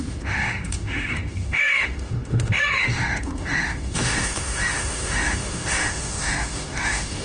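A crow cawing over and over, about two caws a second, loudest in the first half. About halfway through, a paratha starts sizzling in butter on a hot iron tawa, and the sizzle carries on under the caws.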